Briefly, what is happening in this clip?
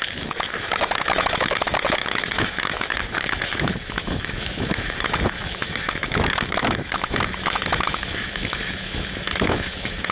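Mountain bike's knobby tyres rolling over snow and ice, with frequent clattering knocks from the bike and camera mount over bumps, and wind on the microphone.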